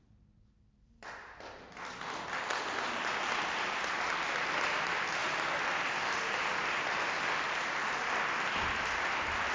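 A hush, then an audience starts applauding about half a second in, building quickly to steady, dense clapping.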